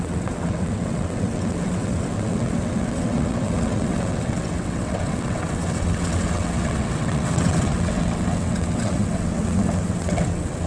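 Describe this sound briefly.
Ford F-450 service truck's engine running as the truck drives across a gravel lot and passes by, its engine note shifting a few times as it moves, over a steady rushing noise.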